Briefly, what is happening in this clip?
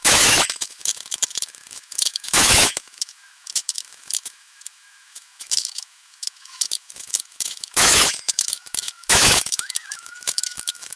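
Irregular knocks, clicks and clatter of wooden shelf boards and small tools being handled and set down on a wooden workbench, with a handful of louder sharp knocks among them.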